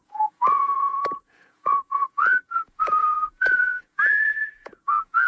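Someone whistling a tune: a run of short and held notes that wander up and down in pitch, each note starting with a sharp click.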